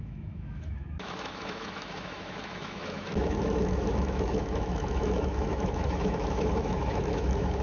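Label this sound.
meat grinder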